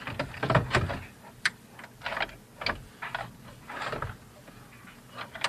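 Irregular light clicks, taps and rustling from hands handling the radio's wiring and parts, searching for a ground point.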